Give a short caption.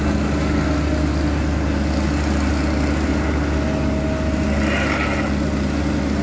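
Diesel engine of a Dynapac asphalt paver running steadily at a constant speed.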